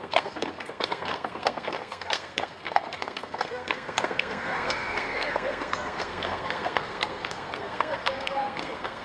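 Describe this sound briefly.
Horse's hooves clopping on cobblestones as a horse-drawn carriage passes.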